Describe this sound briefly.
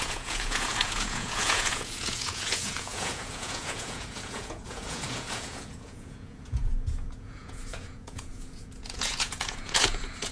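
Foil wrappers of Topps Gypsy Queen baseball card packs being torn open and crinkled by hand, in repeated bouts of rustling with short quieter pauses between.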